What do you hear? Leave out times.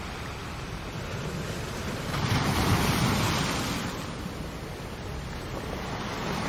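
Ocean surf: a steady wash of waves.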